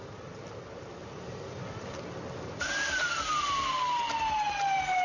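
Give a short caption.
A low in-car rumble.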